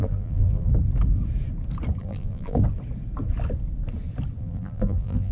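Choppy water lapping and slapping against a kayak's hull: a steady low rumble with irregular short knocks and splashy ticks.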